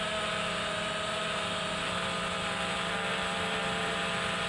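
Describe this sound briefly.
Electric motors and propellers of a small remote-controlled aircraft running steadily in flight, heard from on board.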